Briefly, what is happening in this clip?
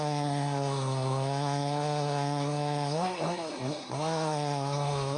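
Two-stroke chainsaw cutting into larch wood at full throttle, its pitch dipping and recovering as the chain bites.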